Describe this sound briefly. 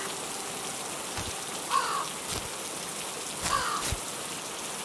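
Steady rain falling.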